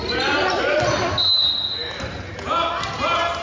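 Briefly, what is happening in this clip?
Gym sounds of a basketball game: the ball dribbling and bouncing on the court amid overlapping spectator voices, echoing in a large hall.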